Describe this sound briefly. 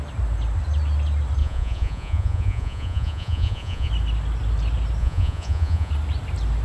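Wind buffeting the microphone in gusts of low rumble.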